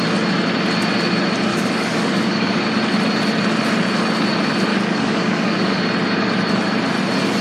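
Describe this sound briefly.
Steady low mechanical drone, unchanging, with a thin high whine held over it.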